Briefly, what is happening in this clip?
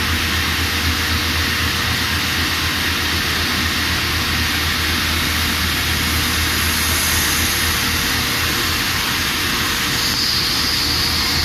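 CNC lathe turning a steel roll, its tool insert taking a finishing cut.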